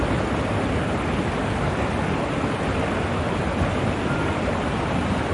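Shallow mountain stream rushing over rocks in a steady, even wash of water noise.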